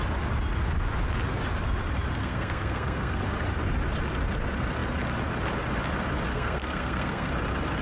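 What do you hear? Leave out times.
Steady low rumble of a motor vehicle, with no clear engine note or changes.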